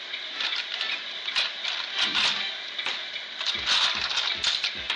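Small electric hydraulic pump of an RC garbage truck running with a steady high whine, with scratchy noises at uneven intervals over it, loudest about two and a half and four seconds in.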